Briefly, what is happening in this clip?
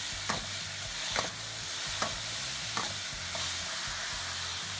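Metal spatula scraping and clacking against a stainless steel wok while stir-frying sliced sausage with diced vegetables, over sizzling oil.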